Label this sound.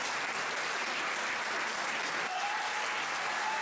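crowd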